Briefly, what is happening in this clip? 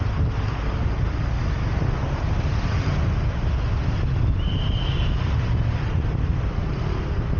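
Wind buffeting an action camera's microphone on a moving motorcycle: a steady low rumble mixed with road noise.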